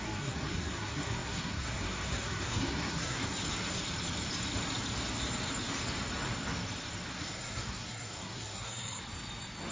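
Freight train of container wagons rolling through the station: a steady rumble of wheels on the rails with a thin, high-pitched squeal held over it, easing off slightly in the last few seconds.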